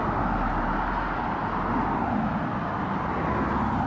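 Road traffic: cars driving past at speed on the road alongside, a steady rush of tyre and engine noise.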